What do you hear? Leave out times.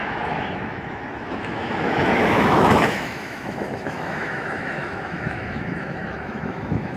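A road vehicle passing close by.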